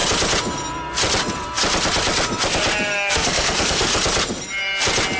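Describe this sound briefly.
Loud, nearly continuous automatic gunfire.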